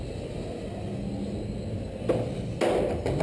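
1/10-scale radio-controlled race cars running on an indoor track, heard as a steady noisy hall ambience, with two sharp knocks about half a second apart near the middle.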